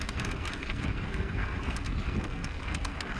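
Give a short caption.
Wind buffeting the microphone of a mountain bike riding fast over a rocky dirt trail, with tyre crunch and many scattered clicks and rattles from the bike and stones.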